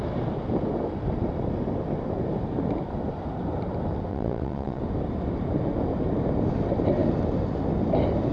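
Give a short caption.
Wind buffeting the microphone of a bicycle-mounted camera, over the rumble of tyres rolling on wet asphalt.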